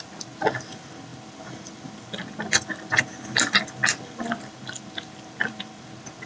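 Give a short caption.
A person chewing and biting food close to the microphone: irregular short mouth clicks with no steady rhythm, over a faint steady hum.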